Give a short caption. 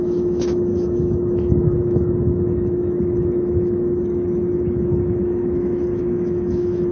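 A steady droning machine hum holding one pitch, over a low rumble.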